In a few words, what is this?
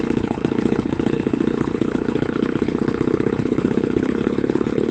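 outboard motor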